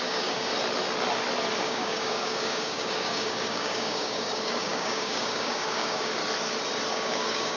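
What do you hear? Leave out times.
Helicopter sitting on the ground with its turbine engine running: a steady rushing noise with a constant high whine.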